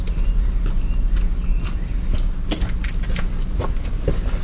Cuckoo Lane, Headington, Oxford, UK - Stepping off the street into the lane
I was investigating my commute to work and realised that parking at Barton and walking in to Brookes through the quiet backstreets and alleyways was necessary for the clarity and calm I like to bring to my teaching. This is the sound of turning into Cuckoo Lane, a lovely narrow passageway, used by cyclists and pedestrians and with walls high enough to block many traffic sounds. Accidental wildernesses at the end of people's gardens, abutting the alley way, provide residencies for birds of all kinds. All suburban kinds, anyways.
Oxfordshire, UK, 21 March 2014